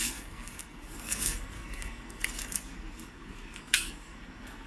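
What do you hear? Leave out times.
A few light clicks and rustles of small objects being handled, over a low steady hum.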